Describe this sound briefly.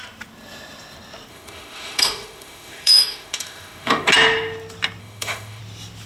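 Metal clinks and clanks as a Jeep JL's steering knuckle is worked loose and pulled off its freed tapered ball joint studs.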